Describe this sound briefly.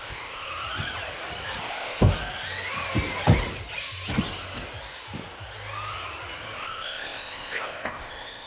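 Schumacher CAT L1R electric RC buggy's motor and drivetrain whining, rising and falling in pitch as it speeds up and slows down through the corners.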